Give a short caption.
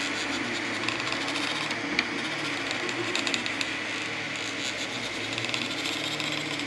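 3D printer printing: the stepper motors whine in low tones that shift pitch and step on and off as the print head moves, over the steady whir of the cooling fans.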